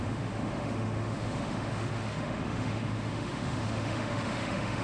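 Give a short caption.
John Deere 8820 Titan II combine harvesting corn: its turbocharged six-cylinder diesel runs steadily under load, with the rumble of the threshing machinery and corn head, a steady low hum.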